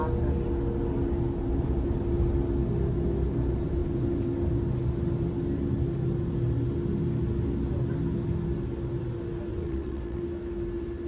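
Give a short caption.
Inside a Solaris Trollino 18 trolleybus: a steady electrical hum from the drive runs throughout, while the low running rumble fades as the bus slows to a halt.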